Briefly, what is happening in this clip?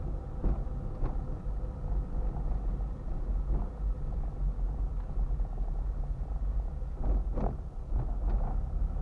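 Car driving slowly on a rough road, heard from inside the cabin: a steady low engine and tyre rumble.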